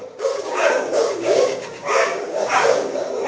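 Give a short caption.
Many shelter dogs in kennel runs barking and yipping at once, the barks overlapping without a break.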